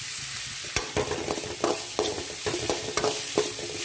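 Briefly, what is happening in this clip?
Oil sizzling steadily in a metal kadai as green chillies fry with shallots, mustard seeds and curry leaves.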